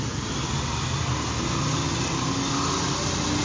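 Bus engine running steadily with road noise, heard from inside the moving bus. Right at the end, two short, loud, shrill sounds cut in close together.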